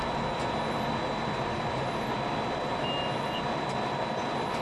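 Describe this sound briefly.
Cab noise of a moving electric monorail on rubber tyres: a steady running rumble with motor whine and a constant high-pitched tone.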